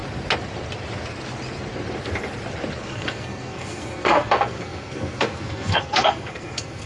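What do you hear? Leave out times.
Boat outboard engines idling with a steady low hum.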